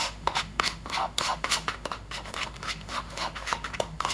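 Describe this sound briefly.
Metal spoon stirring whipped cream in a plastic bowl: quick, irregular scrapes and clicks as the spoon runs against the bowl's sides and bottom.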